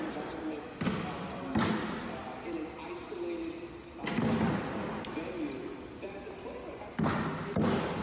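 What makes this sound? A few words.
cornhole bags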